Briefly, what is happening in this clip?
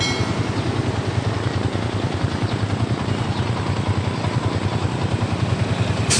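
Motorcycle engines running steadily among a group of riders.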